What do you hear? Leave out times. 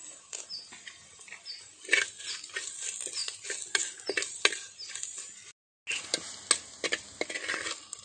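Metal spoon scraping and clinking against a clay cooking pot as fried snails are stirred and scooped out, in many short, uneven clicks.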